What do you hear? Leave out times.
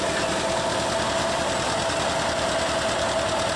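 Two-cylinder John Deere tractor engine running under load while pulling a plow, with the uneven popping exhaust typical of these two-cylinder engines, and a steady whining tone underneath.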